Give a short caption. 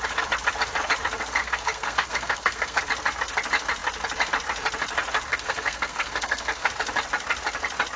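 Car engine running with a fast, even knocking from its bottom end: rod knock, typical of damaged crankshaft or connecting-rod bearings. It is heard close up beneath the engine.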